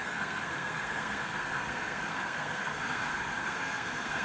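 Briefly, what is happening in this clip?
Eurocopter EC135 rescue helicopter's twin turbine engines starting up for an emergency launch.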